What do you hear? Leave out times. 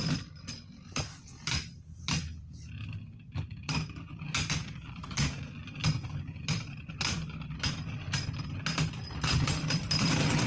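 Two Beyblade spinning tops whirring on a plastic stadium floor, clacking against each other in sharp, irregular hits.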